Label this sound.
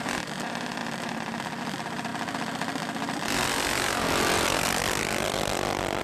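mini bike engine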